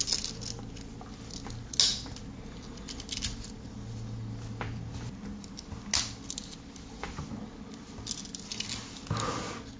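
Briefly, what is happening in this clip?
Swiss Army Knife can-opener blade cutting a tin can's lid around its rim: irregular metal clicks and short scraping, tearing strokes, a few of them louder.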